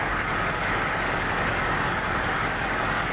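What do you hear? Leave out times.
Heavy mining-equipment diesel engine running steadily, a constant dense noise with no breaks or impacts.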